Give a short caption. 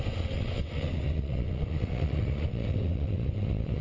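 Motorcycle engine running at road speed with steady wind rush.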